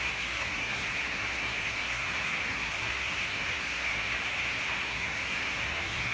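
Steady, even hiss with nothing else standing out: the background noise of the recording.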